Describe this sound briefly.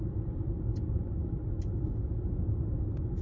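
Car road noise heard from inside the cabin while driving: a steady low rumble of tyres and engine.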